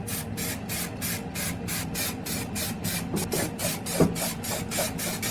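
Aerosol spray-paint can sprayed in short rapid bursts, about three or four a second, putting paint on a metal lamp body. A single knock sounds about four seconds in.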